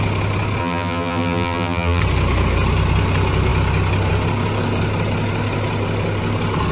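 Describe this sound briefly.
Massey Ferguson 399 tractor's six-cylinder Perkins diesel running steadily under load, its note shifting a little as the front loader works.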